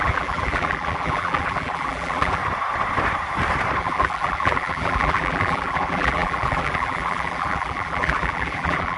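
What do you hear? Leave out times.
A passenger train running at speed, heard from an open door or window of one of its coaches: a steady rolling noise of the wheels on the track with frequent knocks and rattles.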